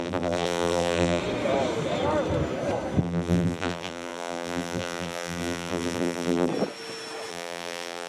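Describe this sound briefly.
Electric ducted fan of a radio-controlled scale airliner jet whining as it flies past, the whine sliding slowly down in pitch.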